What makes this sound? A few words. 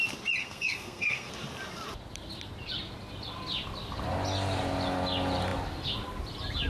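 bird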